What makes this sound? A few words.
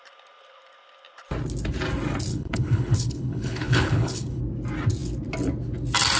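coins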